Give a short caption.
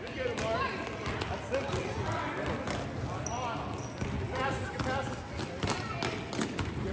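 A basketball being dribbled and bounced on a gym floor during live play, short sharp knocks coming irregularly throughout, under the voices of players and spectators in the echoing hall.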